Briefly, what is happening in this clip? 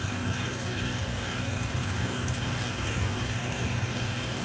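A steady machine hum with a few thin, constant high whining tones over it, never changing in level.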